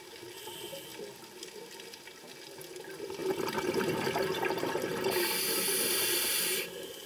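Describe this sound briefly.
A scuba diver breathing through a regulator underwater.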